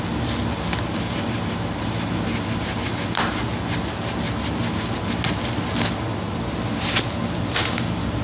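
Plastic bag of desiccated coconut being tipped and poured into a wooden bowl: light rustling with a few sharp crinkling clicks, the loudest about three seconds in, over a steady low hum.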